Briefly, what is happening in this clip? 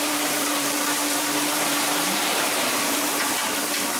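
Laimet 120 sawmill sawing through a log on its carriage.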